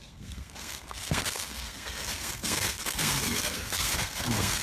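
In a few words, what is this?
plastic wrap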